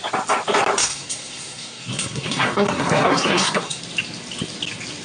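Chicken pieces pan-frying in hot oil as they finish cooking: a steady sizzle full of small crackling pops, louder for a couple of seconds in the middle.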